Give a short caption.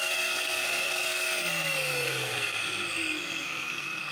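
Angle grinder, clamped in a vise as a bench grinder, switched on and spinning up to speed with a steady high whine.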